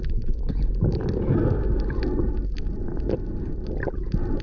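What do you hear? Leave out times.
Underwater sound heard through a camera housing: a steady low water rush.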